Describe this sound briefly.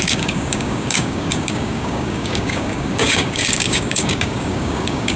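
Small purple craft stones clicking and rattling against a clear plastic bowl as a hand picks through them.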